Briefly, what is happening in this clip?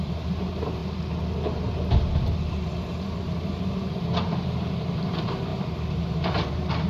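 Tata Hitachi Zaxis crawler excavator's diesel engine running steadily while it digs rock and gravel.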